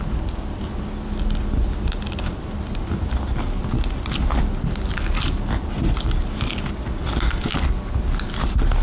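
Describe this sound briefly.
Hands kneading bread dough in a glass bowl, working butter into it.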